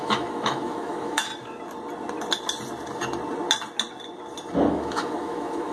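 Steel spoon clinking and scraping against a stainless steel bowl while soft, ghee-soaked dough balls are scooped out, with a scatter of sharp clinks and a louder scrape about four and a half seconds in. A steady low hum runs underneath.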